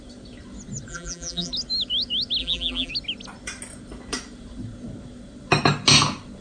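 A small bird sings faintly, a quick trill of repeated high falling whistles lasting about two seconds. Near the end a porcelain teapot is set down on a plate with two sharp clinks.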